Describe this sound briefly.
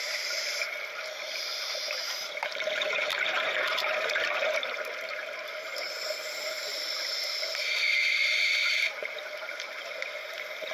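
Scuba diver breathing through a Scubapro regulator underwater.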